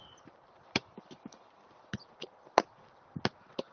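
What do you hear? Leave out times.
Football being passed back and forth quickly in a side-to-side passing drill.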